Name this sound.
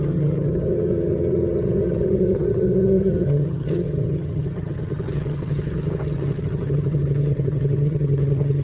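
motorcycle engine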